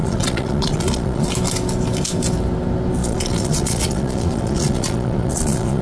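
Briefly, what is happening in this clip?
Fried fish fillets being torn apart by hand: faint, scattered crackles and small ticks from the crisp breading, over a faint steady hum.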